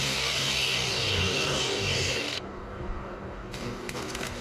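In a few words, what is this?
angle grinder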